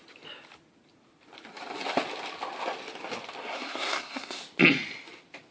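Rustling and small clicks of trading cards being handled and slid across a play mat, starting about one and a half seconds in, with one louder, short sharp sound near the end.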